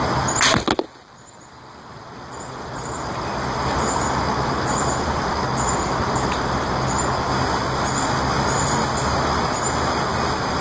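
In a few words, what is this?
bow and arrow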